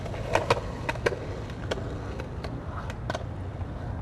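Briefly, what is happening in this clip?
Scattered clicks and light rattles.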